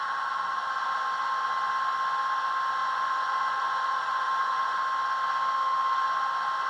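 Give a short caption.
Class 47 diesel locomotive sound, as recorded from an ETH-fitted Class 47, played by the model's DCC sound decoder through small speakers: a whine with overtones holds one steady pitch.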